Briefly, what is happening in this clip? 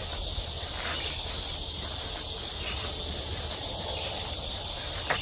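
Steady high-pitched chorus of insects, with soft footsteps on a dirt trail and a low rumble from the phone being carried.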